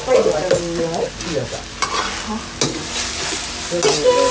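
Metal ladle stirring and scraping food in a steel wok over a wood fire, with several sharp clanks of the ladle against the pan over a light frying sizzle.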